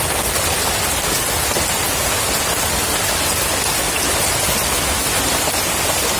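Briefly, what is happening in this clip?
A steady, even hiss with a few faint ticks and pops scattered through it.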